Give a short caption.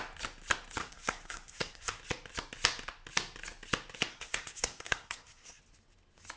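A tarot deck being shuffled by hand.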